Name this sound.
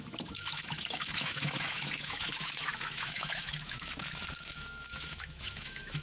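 water splashing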